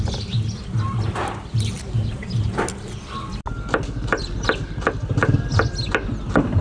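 Fingers peeling the papery skins off garlic cloves, then, about halfway through, a cleaver slicing garlic cloves on a wooden chopping board: sharp, evenly spaced knocks, about three a second.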